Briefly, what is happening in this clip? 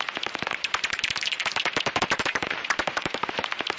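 Japanese house bat (Pipistrellus abramus) calls.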